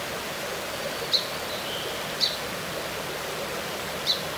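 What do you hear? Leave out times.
Steady rush of a flowing stream.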